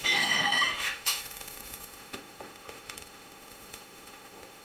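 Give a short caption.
The hinged, brick-lined lid of a small electric glass furnace being lifted open.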